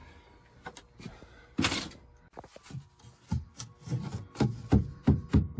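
Plywood board knocking and bumping against a wooden cabinet frame as it is handled into place: a few scattered knocks and a short scrape about one and a half seconds in, then a quicker run of knocks over the last two seconds.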